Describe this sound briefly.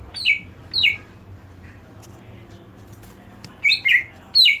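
Cucak ijo (green leafbird) calling.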